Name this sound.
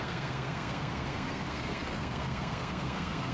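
river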